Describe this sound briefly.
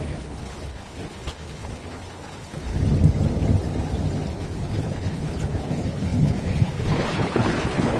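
Thunderstorm ambience.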